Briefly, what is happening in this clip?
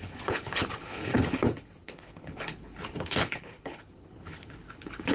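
A cardboard shipping box being cut open with a key and handled: a handful of sharp knocks and scrapes of cardboard, with quieter rustling of the flaps and tape between them.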